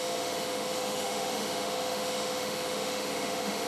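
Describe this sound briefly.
Portable air compressor running steadily, a constant droning hum with a fixed pitch.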